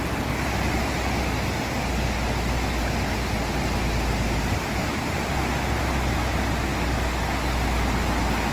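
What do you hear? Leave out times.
Steady rush of a swollen, muddy river running high and fast after heavy rain.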